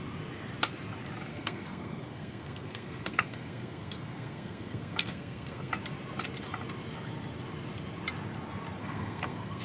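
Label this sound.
pruning shears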